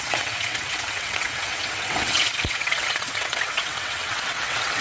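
Potato wedges shallow-frying in hot mustard oil in a pan: a steady, dense sizzle with fine crackling, as more wedges go into the oil.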